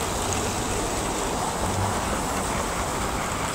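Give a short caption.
Hornby model of the Flying Scotsman running along its track: a low electric motor hum that swells a few times over a steady whirr of wheels on the rails.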